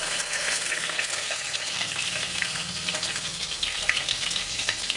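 Bay leaves frying in hot oil in a kadai: a steady sizzle with many small crackles, whole spices being tempered at the start of a curry.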